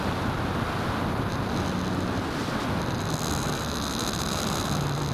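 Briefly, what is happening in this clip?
Wind rushing over the onboard camera of a radio-controlled Edge 540 model plane flying low, with a faint high motor whine.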